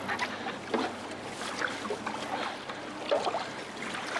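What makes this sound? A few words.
motorboat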